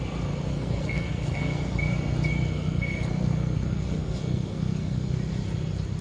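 Outdoor ambience: a steady low rumble, with a run of about five short, high, evenly spaced chirps about a second in, and a few faint clicks.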